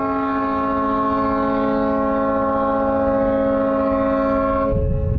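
Fireboat's horn sounding one long, steady blast of several blended tones, cutting off about four and a half seconds in.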